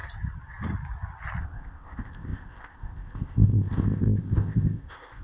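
Footsteps through dry, mown grass at a walking pace, over an uneven low rumble of wind buffeting the microphone.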